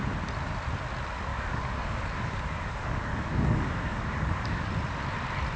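Open-field outdoor ambience: a steady low rumble with a brief louder swell about three and a half seconds in.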